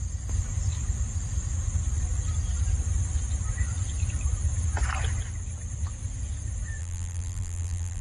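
Open-air ambience: a steady low rumble of wind on the microphone under a constant high-pitched hiss, with one short call about four and a half seconds in.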